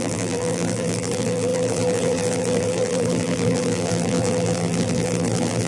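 A4 paper production line running: a steady machinery drone with a constant mid-pitched hum and a hiss as the paper web feeds over the rollers.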